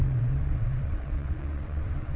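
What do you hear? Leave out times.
Steady, faint airflow hiss from a 16-inch MacBook Pro M1 Max's cooling fans spinning at about 2,400 RPM, barely audible under the louder low rumble of cars passing outside, which swells and fades.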